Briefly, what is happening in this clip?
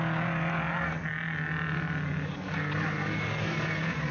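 Rally car engine approaching from a distance on the stage.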